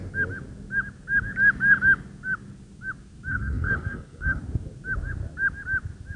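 A bird calling over and over in short, clipped notes that rise and fall, two or three a second and sometimes in quick pairs, loudest about two seconds in, over a low rumble.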